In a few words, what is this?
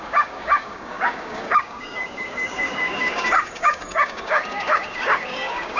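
dog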